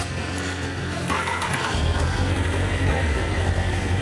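Honda CBR1000F's inline-four engine running at idle, then picking up and running harder about two seconds in as the motorcycle moves off.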